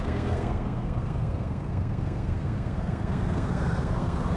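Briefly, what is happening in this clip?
Street traffic of motorcycles and scooters running and passing close by, a steady engine hum throughout.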